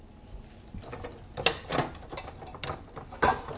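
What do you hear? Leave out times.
Bowls and kitchenware clattering and knocking as they are moved about inside a lower kitchen cabinet: a string of scattered clicks and knocks.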